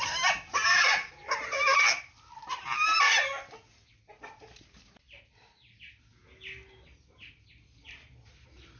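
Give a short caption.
Chicken calling loudly in several harsh bursts as it is caught from under a coop.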